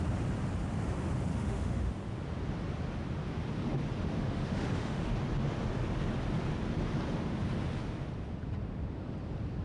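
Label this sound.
ocean surf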